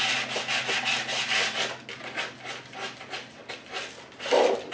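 Fine sandpaper rubbed by hand in quick downward strokes along the edge of a paper-covered wood panel, smoothing away the slight lift of the freshly trimmed paper edge. The strokes come about four a second, then go softer from about two seconds in, with one louder stroke near the end.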